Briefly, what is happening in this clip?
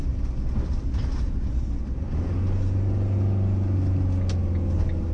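Motorhome driving through city streets: a steady low engine and road rumble.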